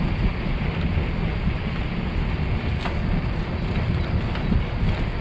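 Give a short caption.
Bicycle riding along an asphalt path: steady wind noise on the microphone over the rolling of the tyres.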